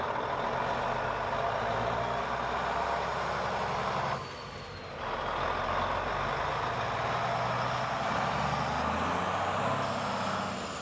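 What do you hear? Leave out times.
Cummins N14 six-cylinder diesel of a 1995 Freightliner FLD120 semi pulling under load.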